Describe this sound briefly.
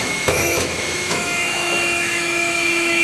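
ARI tire-cutting machine running steadily, its motor giving a constant hum and whine, as the blade cuts through a rotating foam-filled loader tire, with irregular knocks and clicks throughout.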